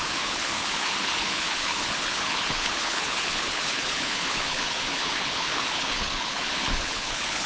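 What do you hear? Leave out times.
Steady rushing hiss of falling water.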